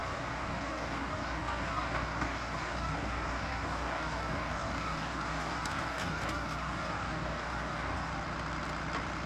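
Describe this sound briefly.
Farm tractor engine running steadily while the tractor works a log with its front loader.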